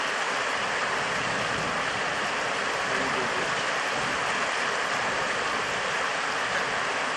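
Steady rushing noise, even and unbroken, with faint voices now and then in the background.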